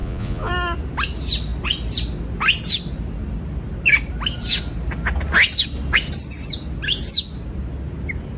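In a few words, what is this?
monkey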